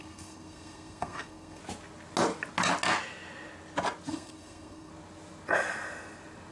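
Small hard plastic camera-accessory parts handled and knocked against each other and the desk: a few sharp clicks and knocks, the loudest cluster about two and a half seconds in and another knock about five and a half seconds in.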